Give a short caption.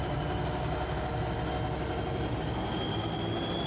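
Heavy tractor diesel engines running under load.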